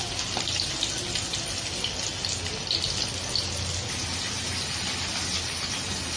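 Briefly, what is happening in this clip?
Chicken drumsticks deep-frying in hot oil.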